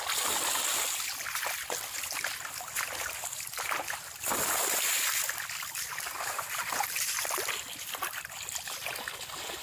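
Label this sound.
water splashing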